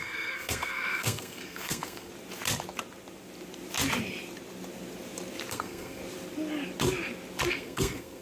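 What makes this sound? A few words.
toy figures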